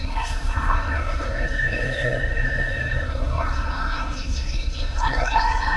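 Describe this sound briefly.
Two long coyote whine howls played on a predator call, the MFK 'Boone Lone Whine Howls' sound: the first dips.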